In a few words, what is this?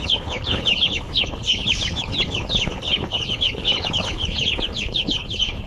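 chick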